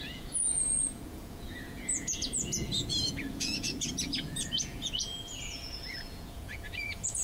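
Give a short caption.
Small birds chirping, many short high calls coming in clusters, with a faint steady hum beneath.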